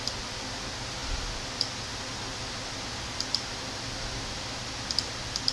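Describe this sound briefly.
Computer mouse clicking: scattered single clicks, some in quick pairs, over a faint steady low hum.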